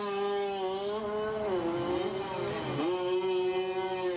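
Small-capacity two-stroke drag-racing motorbike engine revving high and held steady. Its pitch sags about two seconds in, dips sharply a second later, then climbs back.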